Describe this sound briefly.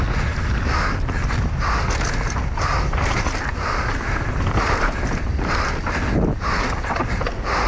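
Wind buffeting a helmet- or bike-mounted action camera's microphone during a fast downhill mountain-bike run, over a constant clatter of the bike and tyres on rough ground.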